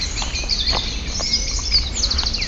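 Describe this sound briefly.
Small birds singing and chirping, many quick high notes throughout.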